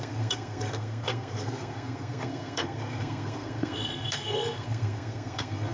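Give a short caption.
A metal spoon scraping and knocking against the metal pressure cooker as mutton keema and yogurt are stirred and fried, with scattered sharp clicks over a steady low hum.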